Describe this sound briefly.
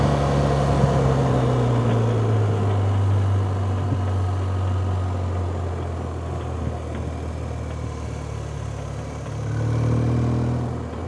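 A car engine running under way, rising in pitch as it accelerates and falling back as it eases off, several times over.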